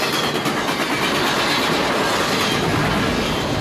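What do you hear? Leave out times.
Double-stack intermodal freight train rolling past at close range: the steady rumble and clickety-clack of the well cars' wheels over the rail joints.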